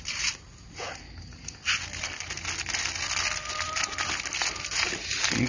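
A thin clear plastic bag crinkling and rustling as hands fit it over a freshly grafted bougainvillea shoot to keep the graft moist. It is a faint, irregular run of small crackles that grows denser about two seconds in.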